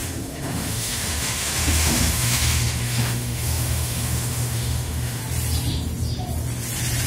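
Paint roller on an extension pole rolled over a wall: a faint, sticky crackling hiss that swells and fades with the strokes, over a steady low hum.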